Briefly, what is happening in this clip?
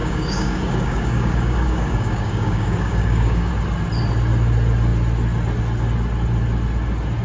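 CrossCountry Voyager diesel multiple unit's underfloor diesel engines idling at the platform in a steady low hum.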